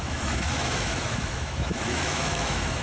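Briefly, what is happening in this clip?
Range Rover 4.4 V8 diesel revved through a tuned exhaust with its vacuum exhaust valves open.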